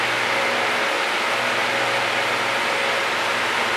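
Steady background hiss with a faint low hum and no distinct events.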